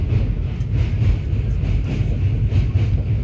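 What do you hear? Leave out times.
Train running over a riveted steel truss bridge, heard from inside a carriage: a loud, steady low rumble with a light, rapid clicking of wheels over the rails.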